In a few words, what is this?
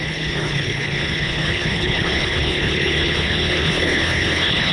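motorcycle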